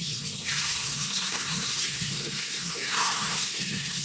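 Okra, onion and tomato curry sizzling in a steel pan while a metal spatula stirs it, with a few brief scrapes of the spatula against the pan.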